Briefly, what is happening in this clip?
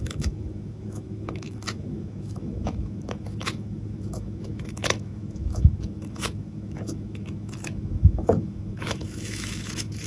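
Crisp scattered clicks and crackles from hands pressing and handling a silicone pop-it tray filled with glitter.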